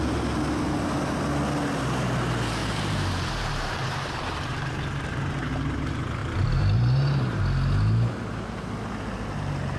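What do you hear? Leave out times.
Toyota LandCruiser four-wheel drives' engines running as they drive slowly along a muddy track, growing steadily louder as they come closer, with tyres going through wet mud.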